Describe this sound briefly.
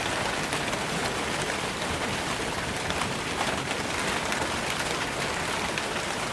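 Rain falling steadily: an even hiss with scattered ticks of individual drops.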